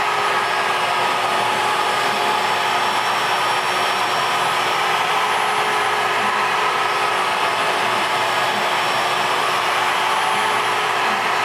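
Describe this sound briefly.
Router on a ShapeOko CNC mill running steadily as its bit cuts through MDF, together with a shop vacuum drawing the sawdust through the dust shoe's hose. A steady whine over a dense rushing noise, without let-up.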